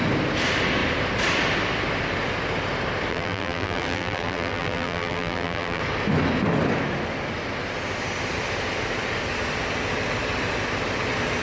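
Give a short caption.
Tractor diesel engine running as the tractor drives and turns on a concrete floor.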